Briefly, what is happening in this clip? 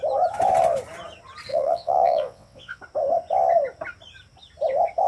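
Caged spotted dove cooing over and over.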